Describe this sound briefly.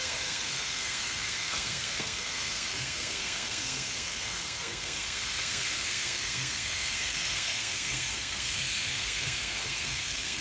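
A steady, loud hiss of steam from two steam locomotives hauling a passenger train out, with the low rumble and knocking of the wooden carriages rolling past on the rails.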